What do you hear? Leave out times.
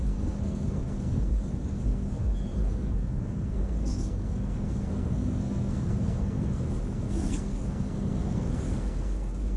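Steady low mechanical hum over a constant rumble, unchanging throughout, with a few faint brief ticks.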